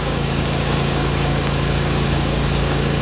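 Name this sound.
lawn mower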